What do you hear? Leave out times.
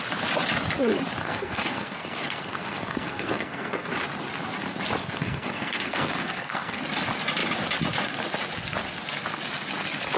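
Footsteps rustling through fallen leaves and grass, in an irregular run of crunches and scuffs.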